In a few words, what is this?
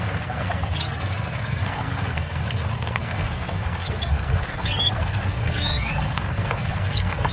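songbird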